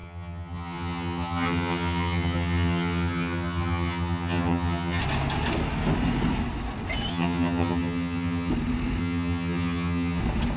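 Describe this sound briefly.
Small Suzuki 4x4 engine revving under load while crawling over rock, with a few sharp knocks along the way.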